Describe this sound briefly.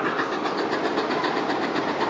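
Steam-hauled train of heritage passenger cars pulling out, its wheels clattering steadily over the rails.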